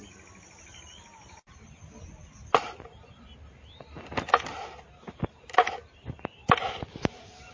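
Kitchen knife chopping green chillies on a wooden cutting board: several sharp, irregularly spaced knocks of the blade on the board, starting about two and a half seconds in.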